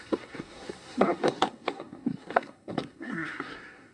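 Close handling noises: a string of light, irregular clicks and knocks, with a few brief vocal sounds between them.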